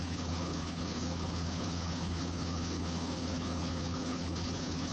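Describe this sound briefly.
Steady rain falling, an even, continuous hiss, with a constant low hum beneath it.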